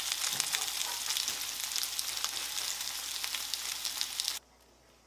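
Rice-flour-coated okra sizzling in oil in a frying pan, a steady hiss with many small pops; the sizzle cuts off suddenly about four seconds in.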